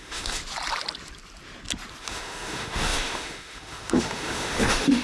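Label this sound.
water lapping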